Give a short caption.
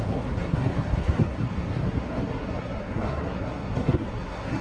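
Wagons of a slow mixed freight train (tank cars and container flats) rolling past: a steady rumble and clatter of steel wheels on the rails.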